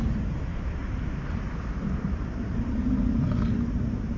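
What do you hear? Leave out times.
American bison bulls in the rut bellowing, low drawn-out roars repeated again and again as they fight head to head. Several short, sharper sounds break in.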